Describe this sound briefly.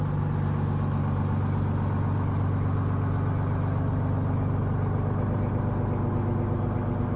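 Kenworth semi truck's diesel engine idling steadily, an even low-pitched drone that does not change.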